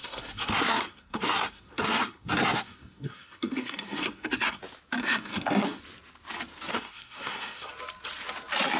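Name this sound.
trowel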